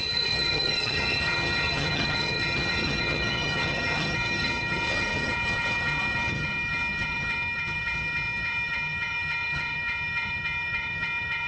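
Loaded cement hopper wagons rolling over a level crossing with a steady rumble and a brief wavering wheel squeal at the start. The crossing's warning bell rings over it in a quick steady pulse, about three strikes a second, and cuts off shortly before the end once the train has cleared.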